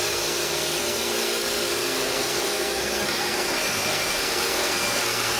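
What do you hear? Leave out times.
Circular saw cutting machine running and sawing through a metal angle bracket.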